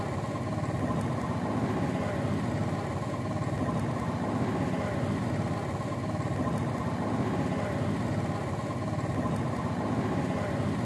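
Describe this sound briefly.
Motorbike engine running steadily while riding along a road, with road and wind noise.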